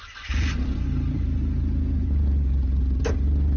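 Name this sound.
car engine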